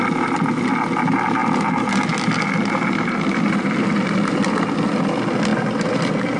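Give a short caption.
Model train running along the layout track.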